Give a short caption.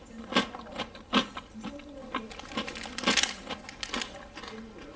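Someone eating crunchy food.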